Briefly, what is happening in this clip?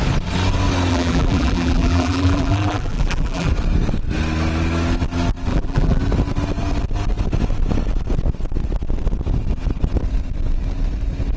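IZh Jupiter 5's two-stroke twin-cylinder engine accelerating through the gears.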